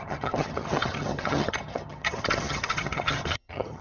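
Canvas carrying bag with a metal tripod inside being handled: fabric rustling and scraping with scattered clicks and knocks. The sound drops out for a moment near the end.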